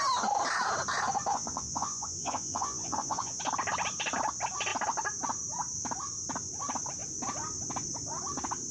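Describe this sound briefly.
White-breasted waterhens calling.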